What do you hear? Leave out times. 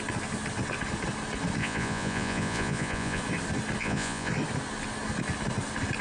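Livescribe smartpen writing on paper: irregular scratches and taps of pen strokes, picked up close by the pen's own microphone over a steady hiss and a faint low hum.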